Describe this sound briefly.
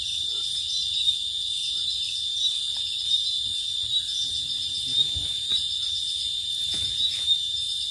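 A chorus of crickets trilling steadily in a high, finely pulsing drone that fills the whole stretch, with a few faint scuffs and knocks underneath.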